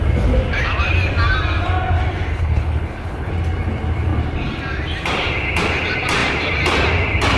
Athens. Police radio - Demonstration 05.05.2010